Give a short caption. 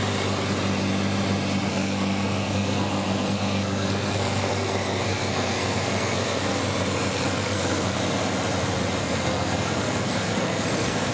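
Cirrus SR22 Turbo's six-cylinder piston engine and propeller droning steadily, heard inside the cabin on final approach to landing.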